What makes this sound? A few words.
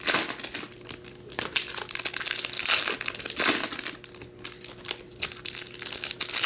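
foil wrapper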